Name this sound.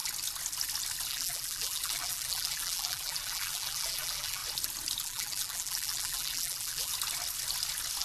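water tap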